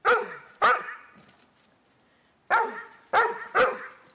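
Dog barking in loud, sharp barks: two in quick succession, a pause of about two seconds, then three more. It is barking at a squirrel it cannot reach.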